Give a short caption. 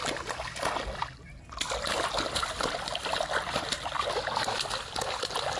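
A hooked fish thrashing at the water surface: continuous splashing and spattering water.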